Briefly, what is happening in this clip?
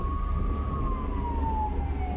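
Ambulance siren wailing in a repeating cycle.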